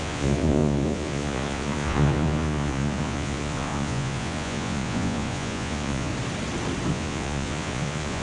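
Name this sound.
thunderstorm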